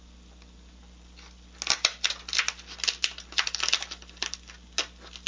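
Kitchen shears cutting through a boiled lobster tail's shell: after a quiet start, about one and a half seconds in, a rapid, irregular run of sharp crunching and cracking snips.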